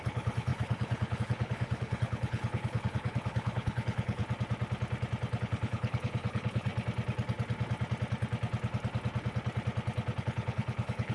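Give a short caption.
Small boat's engine running steadily under way, with a rapid, even pulsing beat that does not change in speed.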